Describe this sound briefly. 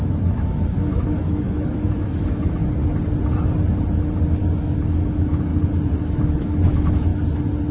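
City bus driving, heard from inside: a steady low engine and road rumble.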